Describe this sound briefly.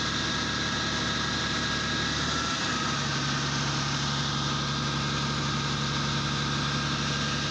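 Heavy truck's engine pulling slowly under load.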